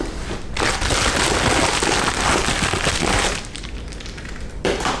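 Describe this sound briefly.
Packaging crinkling and rustling as a new baitcasting reel is unwrapped by hand.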